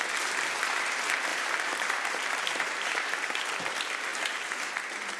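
Live audience applauding, a dense steady clapping that fades out near the end.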